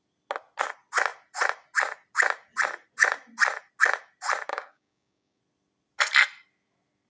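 A quick, even run of about a dozen sharp taps, roughly two and a half a second, then a pause and two more single taps near the end.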